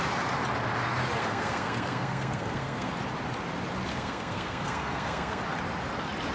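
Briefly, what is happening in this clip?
Road traffic and the rush of air heard from a moving bicycle.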